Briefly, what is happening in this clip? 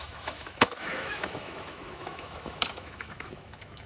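Skateboard wheels rolling on a concrete skatepark with repeated clacks and knocks of the board.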